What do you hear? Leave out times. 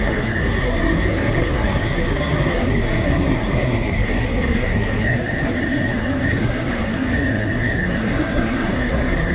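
KTM Duke motorcycle's single-cylinder engine pulling hard at speed with wind rush on the microphone.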